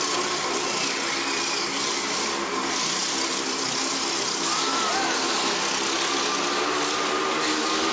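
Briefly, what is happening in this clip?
Motorcycle and go-kart engines running flat out as they circle the vertical wooden wall of a wall-of-death drum, their pitch rising and falling with each lap.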